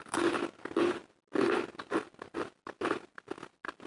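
Close-up crunchy chewing of a mouthful of food: a few loud crunches in the first two seconds, then softer, quicker chewing clicks about four a second.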